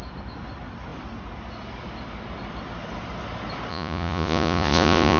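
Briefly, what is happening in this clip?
Diesel tractor-trailer dump trucks driving past, engines running and tyres on the road.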